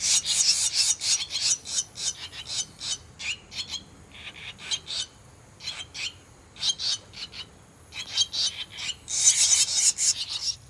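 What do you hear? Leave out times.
Barn swallow nestlings begging for food: a raspy chorus of rapid high chirps.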